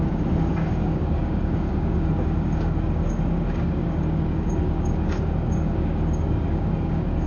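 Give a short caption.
Orion VII first-generation diesel-electric hybrid bus running, heard from on board: a steady low drone of engine and drive, with a few faint clicks and rattles.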